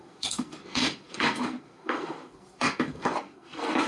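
Air hoses and metal fittings of an airgun booster pump kit handled and connected on a tabletop: an uneven run of sharp clicks and knocks, with a longer one near the end.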